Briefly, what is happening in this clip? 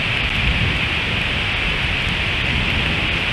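Heavy rain falling steadily in a thunderstorm, with low rumbles of thunder.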